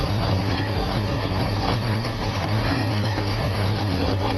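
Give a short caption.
Tokaido Line commuter train heard from inside the carriage while running.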